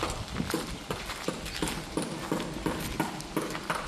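Footsteps walking at a steady pace over loose stony, gravelly ground, about three steps a second.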